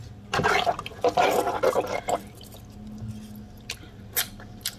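Broth swirling and sloshing as spices are stirred into it in a pot with a metal measuring spoon, busiest in the first half, then a few light clicks of the spoon as it scoops some up.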